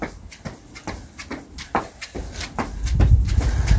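Trainers striking stone patio slabs in quick, even footfalls, about three or four a second, from jogging on the spot. A low rumble builds near the end.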